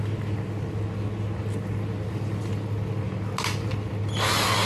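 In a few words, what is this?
cordless drill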